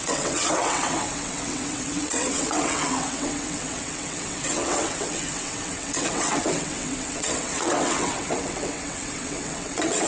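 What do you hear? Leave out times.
A metal spoon scrapes and clinks against an aluminium pan as chunks of beef liver and potato are stirred, in irregular strokes over a steady low hum.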